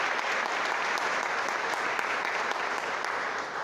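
Congregation applauding, a steady wash of many hands clapping that begins to die away near the end.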